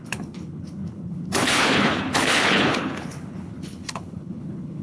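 Two .22 LR shots from a Smith & Wesson M&P 15-22 rifle, about one and a half seconds in and under a second apart, each trailing off in a long echo off the walls of an indoor range. A few faint sharp clicks fall between them.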